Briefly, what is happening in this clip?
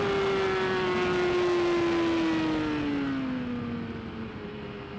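2013 BMW S1000RR inline-four racing engine at high revs.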